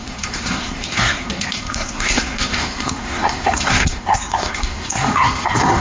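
Wire-haired fox terrier playing, giving short high whines and yips about three and a half seconds in and again near the end, over close rustling and scuffling, with two sharp thumps.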